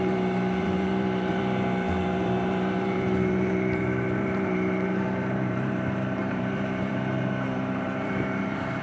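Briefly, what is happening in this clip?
Small fishing boat's engine running steadily at cruising speed while the boat is underway, a constant droning tone with strong overtones and no change in revs.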